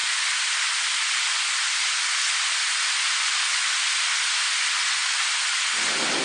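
Steady rush of a fast-running river swollen with snowmelt. About five and a half seconds in, the sound turns fuller and deeper.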